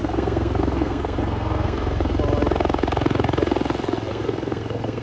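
Helicopter flying overhead: rapid, even rotor-blade chop over a steady low engine drone, growing louder a little past halfway and easing off near the end.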